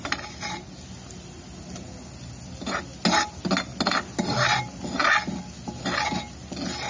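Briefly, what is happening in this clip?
A steel spoon scraping and clinking against a clay bowl in a run of quick strokes, as a pounded ginger, garlic and green chilli mix is scooped out into the kadhai. Underneath, onions sizzle steadily in oil in an iron kadhai.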